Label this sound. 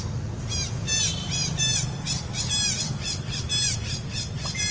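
monkey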